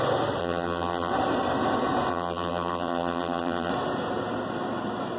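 Union Pacific diesel-electric locomotives at the rear of an empty ore train, their engines running as they pass close by, then fading slowly as they move away.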